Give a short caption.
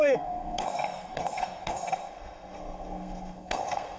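Handgun shots fired in quick strings of two or more, about two dozen in all, with ringing metallic tones after some of them.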